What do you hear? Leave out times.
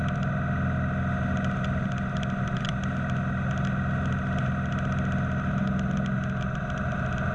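Motorcycle engine and wind noise at a steady highway cruising speed: a constant drone with no change in pitch.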